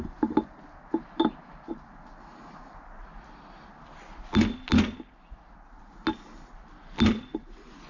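Ball-peen hammer tapping a seal into place on a Cat E70B excavator lift cylinder part. A run of light taps comes first, then four sharper, louder metallic strikes with a brief ring, about halfway through.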